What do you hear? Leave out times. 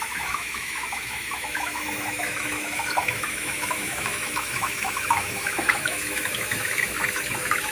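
Bathroom sink tap running steadily into cupped hands, with many small irregular splashes as a young parrot is washed under the stream.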